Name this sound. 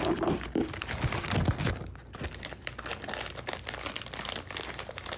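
candy wrapper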